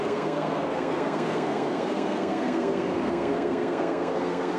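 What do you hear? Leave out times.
Engines of several dirt-track race trucks running hard as the field laps the oval, a loud steady mix of overlapping engine notes that waver up and down as the trucks pass.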